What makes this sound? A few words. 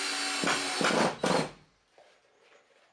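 cordless drill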